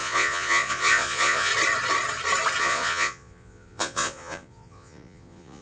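A slotted metal spatula scrapes and stirs around an aluminium karahi holding melting ghee and cardamom pods, for about three seconds. It stops abruptly and is followed by a couple of light metallic taps about four seconds in.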